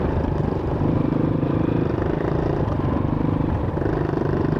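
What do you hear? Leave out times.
Honda CRF230 dirt bike's single-cylinder four-stroke engine running at low speed while riding.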